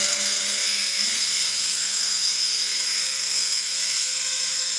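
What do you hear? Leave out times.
DeWalt cordless circular saw running through plywood, a steady motor whine with a hiss of cutting.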